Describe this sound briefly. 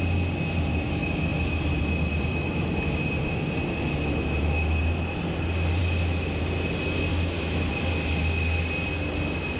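Steady high jet whine and rumble of airliners on an airport apron, with several held whining tones over a low rumble.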